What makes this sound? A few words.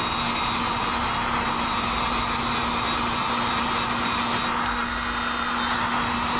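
heat gun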